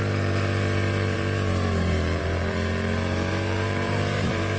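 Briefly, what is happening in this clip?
Harley-Davidson V-twin engine held at high revs during a rear-tire burnout.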